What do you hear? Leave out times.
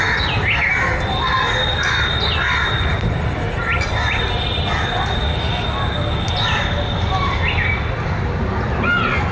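Outdoor birdsong.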